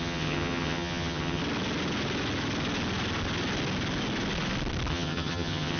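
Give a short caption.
MV-22 Osprey tiltrotor hovering low, its two rotors and turboshaft engines running with a loud, steady, deep drone.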